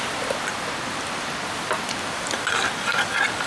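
Whole spices sizzling in hot mustard oil in a steel pan on a camping stove. From about halfway through, a few sharp ticks come as a metal spatula stirs against the pan.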